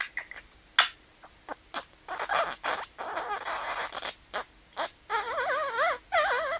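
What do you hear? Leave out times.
Budgerigar at a hand mirror: a quick run of clicks.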